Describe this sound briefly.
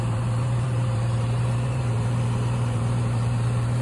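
Steady drone of a Cessna 182's piston engine and propeller in cruise flight, heard inside the cabin.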